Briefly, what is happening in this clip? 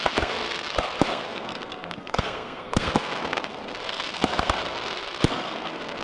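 Large fireworks display: aerial shells bursting one after another, loud bangs layered over continuous rapid crackling and hissing, with no pause.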